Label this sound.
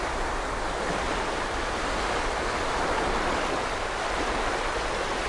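ambient noise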